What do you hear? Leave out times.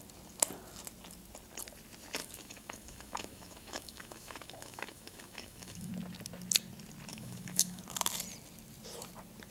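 Close-up biting and chewing of a toasted club sandwich, with many short crackly crunches from the toasted bread and lettuce.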